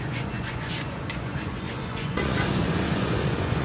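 A metal fish scaler scraping scales off a grouper in quick short strokes, several a second, over steady road traffic. A little over halfway through the scraping stops and louder traffic noise takes over.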